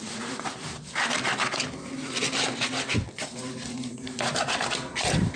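A plastic bank card used as a spatula, scraped across wet acrylic paint in several strokes to open up the paint layer, with a soft thump in the middle and a louder one near the end.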